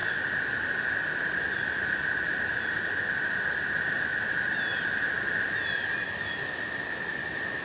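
A dense, steady chorus of tree frogs calling together as one unbroken trill, with a few faint short chirps of small birds over it.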